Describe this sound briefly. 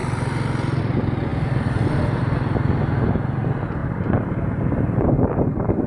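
Small motorcycle engine running steadily while riding, with road and wind noise.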